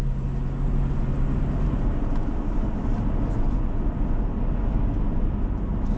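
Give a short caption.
Supercharged Toyota Land Cruiser V8 running under way, with a steady low rumble of engine and road.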